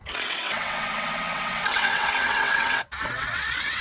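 Cordless drill driving screws into timber, the motor running steadily for about three seconds. After a brief break, a second, shorter run follows, with the motor note rising.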